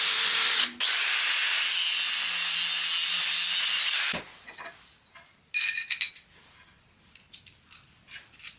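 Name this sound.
drill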